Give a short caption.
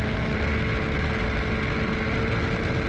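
Race car engine running hard through a heat race, heard loud from the cockpit over heavy road and wind noise.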